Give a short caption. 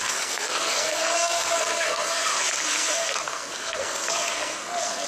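Ice hockey skates scraping and carving on rink ice.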